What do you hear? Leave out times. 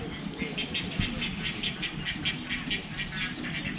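Birds chirping and chattering.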